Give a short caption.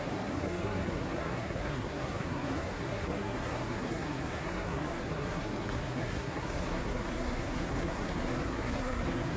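Solis 6024 tractor's diesel engine running steadily, with a loader at work.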